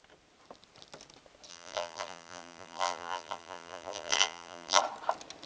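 A power-up cable's plastic plug being handled and pushed into the port on a Polaris snowmobile's side by the footwell: scattered small clicks and rattles, busier from about two seconds in.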